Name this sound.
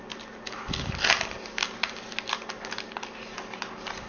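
card pack wrapper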